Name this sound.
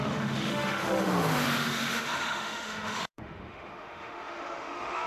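race car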